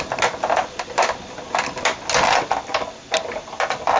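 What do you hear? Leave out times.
Manual embossing machine being cranked.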